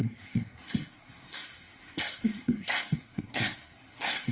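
Rubber mallet tapping a newly laid floor tile to bed it level: about a dozen dull knocks, three at the start, then after a short pause a quicker run of them.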